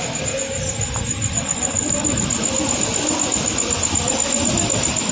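Night insects, such as crickets, trilling in a steady high-pitched chorus that pulses rapidly and evenly.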